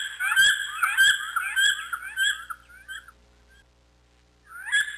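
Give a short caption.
A bird of prey calling.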